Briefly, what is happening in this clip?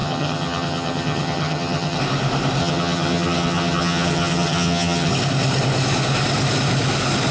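WDM-3D ALCO diesel locomotive's two-tone horn sounding in repeated blasts.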